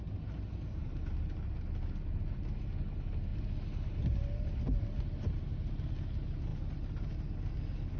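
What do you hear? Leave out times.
Steady low rumble of storm wind and heavy rain, heard from inside a car.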